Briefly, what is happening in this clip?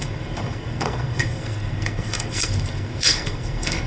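Light taps and clicks of hands handling a trading-card box and its cards on a wooden desk.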